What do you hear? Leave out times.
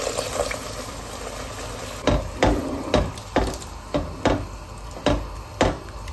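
Beef stock poured into a hot pot of sautéed vegetables, hissing and bubbling.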